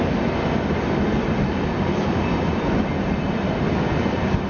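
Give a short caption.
Express-train passenger coaches rolling past at speed, their wheels clacking over the rail joints.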